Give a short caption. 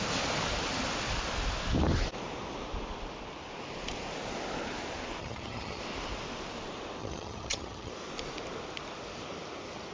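Ocean surf washing onto the beach, with wind buffeting the microphone.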